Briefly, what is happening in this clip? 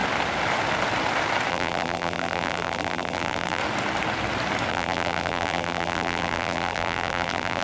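Steady rain falling: an even, unbroken hiss with scattered ticks of individual drops.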